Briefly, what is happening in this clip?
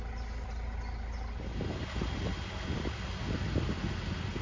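Narrowboat's diesel engine running at a steady low hum.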